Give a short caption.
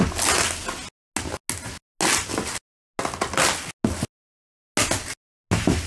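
Plastic shrink wrap on a trading-card hobby box being slit with a folding utility knife and peeled off by hand.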